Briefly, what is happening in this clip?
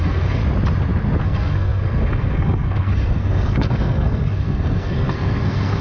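Wind rushing and buffeting over the microphone of a camera held on a moving motor scooter, with the scooter's engine and road rumble running underneath.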